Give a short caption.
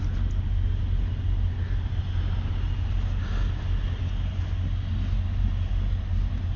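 Cummins ISX diesel in a 2008 Kenworth W900L idling, a steady low rumble, with faint hiss over it.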